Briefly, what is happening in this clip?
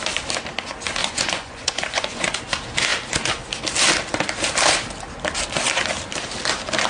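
Thin paper envelope being pulled and torn open by hand, the paper crinkling and rustling in irregular bursts.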